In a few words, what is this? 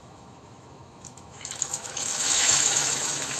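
frying food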